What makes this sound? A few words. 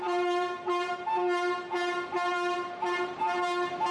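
train horn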